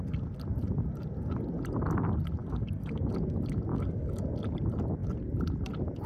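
Toy chihuahua lapping water from the plastic trough of a portable dog water bottle: quick, irregular wet licking clicks.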